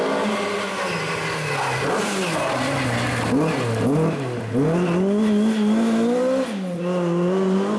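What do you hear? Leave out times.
Ford Escort Mk2 rally car's four-cylinder engine revving hard and being driven through bends, its pitch climbing and dropping again and again through gear changes and lifts.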